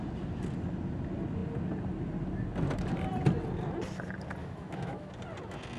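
Steady low rumble of a car's engine and road noise heard from inside the cabin, with a few faint knocks and rustles.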